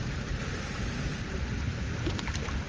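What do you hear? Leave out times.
Steady low outdoor rumble like wind on the microphone.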